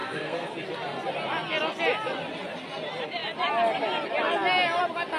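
Chatter of a large outdoor crowd: many voices talking over one another at once, with no one voice standing out.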